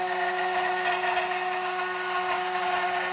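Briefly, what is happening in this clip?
CNC router's 2.2 kW high-speed spindle milling aluminium with a 6 mm two-flute endmill.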